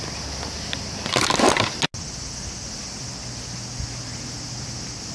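Steady high-pitched drone of insects, broken about one and a half seconds in by a brief burst of loud close rattling and clattering that cuts off abruptly.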